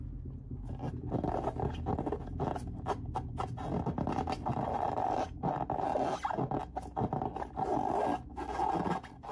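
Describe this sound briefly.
Hands rubbing and squeezing filled rubber balloons.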